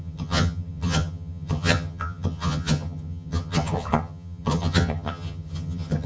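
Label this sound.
chalk scraping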